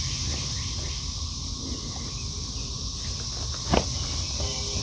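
Steady high-pitched insect chirring outdoors, with a single sharp knock about four seconds in.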